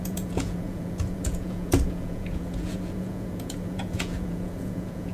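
Computer keyboard keystrokes: a scattering of separate, irregular key clicks, one louder about two seconds in, over a steady low hum.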